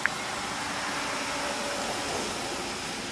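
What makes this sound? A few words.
vehicle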